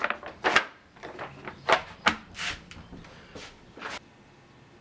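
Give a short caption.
Tin snips cutting through a stiff sheet of dried drumhead hide.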